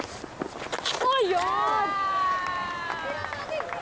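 A cricket bat strikes the ball with a sharp knock about a second in. A long, drawn-out vocal exclamation with slowly falling pitch follows, and another voice starts near the end.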